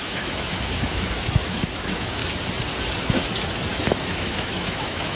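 Hail pelting stone patio paving: a steady hiss of stones striking the wet pavers, with occasional sharper clicks.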